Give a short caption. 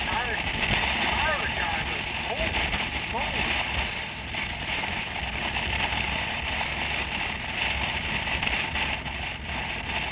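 Steady wind rush and buffeting on the microphone of a motorcycle at highway speed, with the motorcycle's engine and tyre noise underneath.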